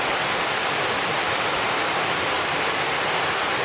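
Mountain stream rushing over rocks in a beech wood: a steady, even sound of running water that cuts off abruptly near the end.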